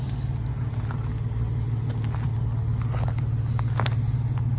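Pickup truck engine idling: a steady low hum with a fast even pulse, with a few faint clicks over it.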